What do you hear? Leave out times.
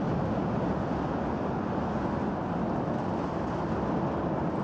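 Steady traffic rumble heard from a walkway alongside the roadway of an elevated bridge, beneath the deck structure.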